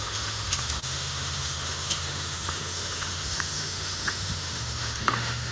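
Thinly sliced beef sizzling in hot oil in an earthenware cazuela: a steady frying hiss with a few sharp pops and ticks, the sharpest about four and a half seconds in.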